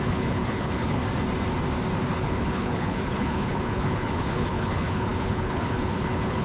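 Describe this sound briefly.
Heavy diesel farm machinery running steadily at constant speed, a dense even drone with steady whining tones over it.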